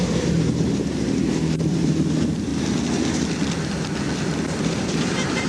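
Steady highway roadside noise: an idling engine's low rumble mixed with the hiss of interstate traffic passing.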